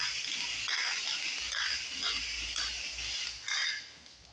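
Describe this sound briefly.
Spray painting a bicycle frame.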